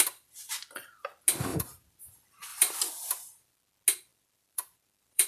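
Stafix X18i electric fence energizer clicking as it fires its pulses, just switched on. From about four seconds in it gives a sharp click roughly every two-thirds of a second, after a few seconds of softer, irregular clicks.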